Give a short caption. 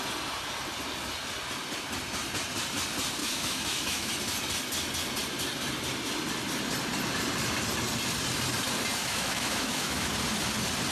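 Freight train wagons (tank cars, covered hoppers and open gondolas) rolling past close by, a steady rumble with the rhythmic clickety-clack of their wheels over the rail joints.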